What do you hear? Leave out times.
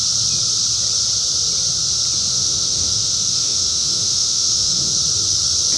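Chorus of Brood X 17-year periodical cicadas (Magicicada): a loud, steady, high-pitched drone that never lets up, with a fainter lower steady tone beneath it.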